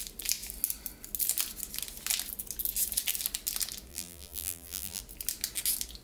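Foil wrapper of a Revolution basketball trading-card pack being crinkled, twisted and picked at by hand while trying to tear it open, with a dense, irregular crackling throughout. The pack is tough to get into.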